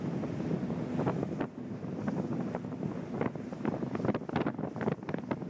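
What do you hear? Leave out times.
Wind buffeting the microphone over the rush of choppy water from a boat under way.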